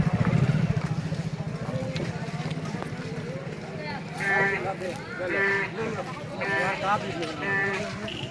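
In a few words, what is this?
motorcycle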